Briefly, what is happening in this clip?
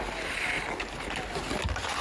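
Hockey skates hissing and scraping on outdoor rink ice, with hockey sticks clacking against the ice and puck several times.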